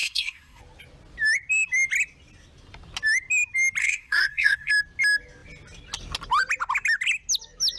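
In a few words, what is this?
songbird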